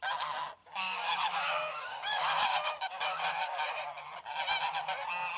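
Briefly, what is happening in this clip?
A flock of domestic ducks and ducklings calling over one another in a dense, loud chorus.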